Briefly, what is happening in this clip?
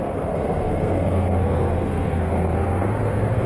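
Road traffic.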